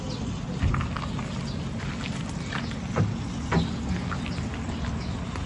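Outdoor garden ambience: a steady low rumble with a few soft knocks and faint ticks, about half a second in and again between two and a half and three and a half seconds in.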